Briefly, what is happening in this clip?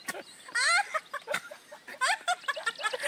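Several people laughing in short, high-pitched bursts as a man reacts to swallowing raw tamilok (shipworm).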